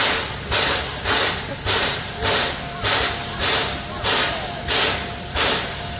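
Steady high-pitched buzz of summer insects, with rhythmic puffs about twice a second from the standing JNR Class C11 steam tank locomotive C11 325 with steam up.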